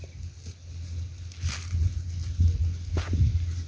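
A hand brushing and scraping loose soil and dry leaf litter at the base of a young tree, with a few short scrapes, the clearest about halfway through and near the end, over a low steady hum.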